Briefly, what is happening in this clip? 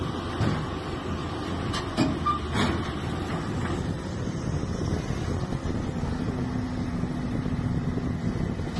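XCMG XE215BR crawler excavator's diesel engine running steadily while it drives down off a lowboy trailer, with track clanking and several sharp metal knocks.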